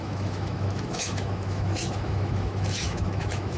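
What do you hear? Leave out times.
Hands scooping wet rice stuffing and pressing it into a hollowed-out eggplant: a handful of brief, soft squelches and clicks over a low steady hum.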